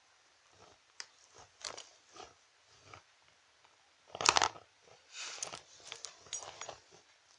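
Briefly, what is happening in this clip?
Small toy figures being handled and knocked against each other on a toy playset: scattered light taps and scrapes.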